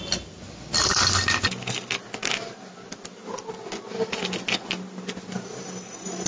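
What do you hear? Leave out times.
Light, scattered clicks, taps and rustles of hands picking up raisins and cashews and laying them on a bowl of pudding.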